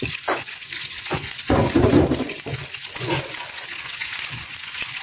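Sliced sausages sizzling in a little hot oil in a small non-stick frying pan, with a few knocks in the first two seconds as the pieces go in and settle.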